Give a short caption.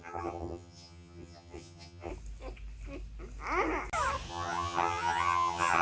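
Newborn husky mix puppies whimpering and squeaking.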